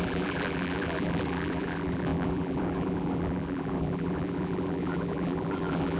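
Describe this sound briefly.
Loud, steady rumble and rush of a funfair ride train running along its steel track, heard from a camera mounted on the moving car.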